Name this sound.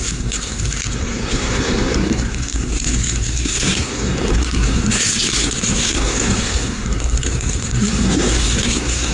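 campfire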